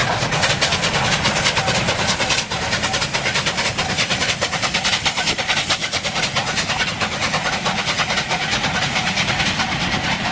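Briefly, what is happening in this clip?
Air-smoothed Southern Railway Bulleted Pacific steam locomotive passing with a fast, even exhaust beat, hauling a train of goods wagons whose wheels clatter over the rail joints.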